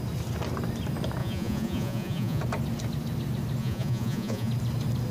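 Light, scattered metallic clicks and scrapes from a drum-brake shoe hold-down spring being pushed in and twisted free against the backing plate, over a steady low hum.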